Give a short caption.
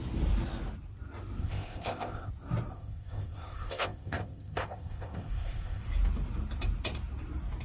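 Hands fitting a window screen into a truck canopy's window frame: rubbing and handling noises.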